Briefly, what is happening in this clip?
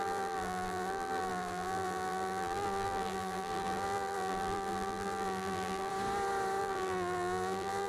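Four small brushless motors (Tiger MT1306-10, 3100kv) spinning 5x3 two-blade propellers on a mini H quadcopter, heard from the onboard camera: a steady buzzing whine.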